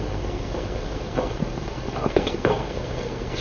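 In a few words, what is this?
rustling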